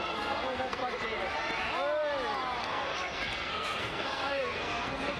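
Spectators and corner supporters shouting encouragement at the fighters, many voices overlapping continuously, with one loud drawn-out shout about one and a half seconds in.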